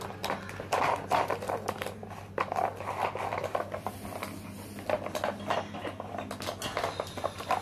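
A puppy working a plastic dog puzzle feeder: irregular clicks, taps and knocks of hard plastic as it noses and paws at the pink caps and shoves the toy about.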